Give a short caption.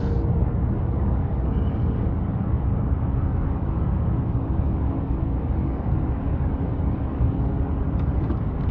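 A steady, low, engine-like hum that fades slightly.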